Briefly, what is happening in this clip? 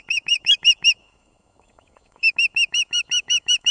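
Ospreys at the nest calling.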